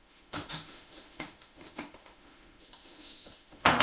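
Knife trimming excess puff pastry from the rim of a pie dish: a few light taps and clicks of the blade against the dish edge, then one louder knock near the end.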